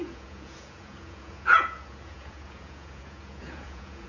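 Shih Tzu giving one short, sharp bark a little under two seconds in, over a faint steady low hum.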